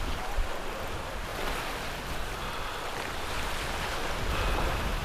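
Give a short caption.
Surf washing against a rock jetty, with wind buffeting the microphone. The noise swells and eases unevenly, with a heavy low rumble from the wind.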